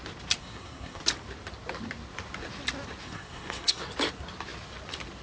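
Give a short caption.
Close-up chewing of stir-fried broccoli and shrimp.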